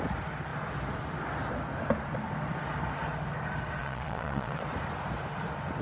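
A heavy engine running with a steady low rumble, with a few faint clicks and clatters over it.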